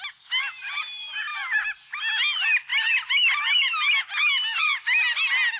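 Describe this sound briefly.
A flock of seagulls calling, many cries overlapping densely.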